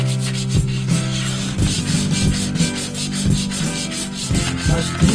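500-grit sandpaper rubbed by hand in quick back-and-forth strokes over the metal bell housing of a 1982 Royal Model 880, a steady rhythmic scratching; this is the finer sanding stage after 100 and 220 grit, taking out deep scratches.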